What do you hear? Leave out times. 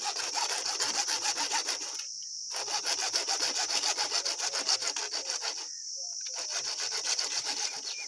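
A bare hacksaw blade held in the hand saws through a white PVC water pipe in rapid back-and-forth strokes.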